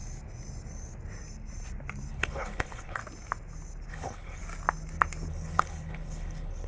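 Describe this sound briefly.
Sticks being handled and footsteps shuffling beside a wood fire: scattered light clicks and knocks.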